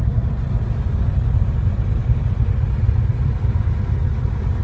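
Porsche Panamera GTS's V8 engine idling, heard from inside the cabin as a steady low rumble.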